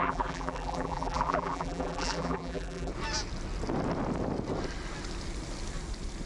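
Wind buffeting a bicycle-mounted camera's microphone while riding, a steady low rumble with tyre noise on wet pavement. A few short higher-pitched sounds come through between about one and a half and three and a half seconds in.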